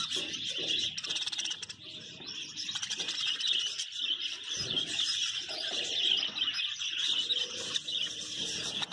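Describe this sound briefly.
Budgerigars chirping and chattering continuously, many birds at once.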